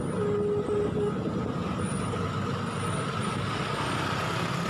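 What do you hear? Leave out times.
A motorcycle engine runs steadily while riding through city traffic, under a constant rush of road noise.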